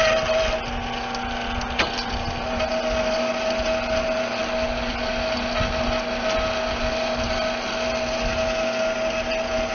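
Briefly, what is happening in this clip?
Small bench metal lathe running and cutting a steel brake rotor hub: a steady machine whine over rumbling motor and gear noise.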